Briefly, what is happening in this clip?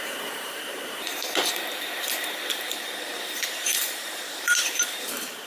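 Soft tofu being pushed with a wooden spoon from a metal bowl into an earthenware pot of simmering stew.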